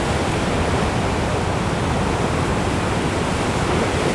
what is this
Soundscapes > Nature
Recording of 10 Beaufort wind waves, storm conditions with very high waves (29-41 feet), dense foam streaks, and reduced visibility at sea. 10 Beaufort winds are equivalent to 55-63 mph or 89-102 km/h. This is a field recording, on the island of Tinos, Greece. Recorder used: ZOOM H2essential in a special foam-protected housing to guard the equipment from the wind and the sea spray.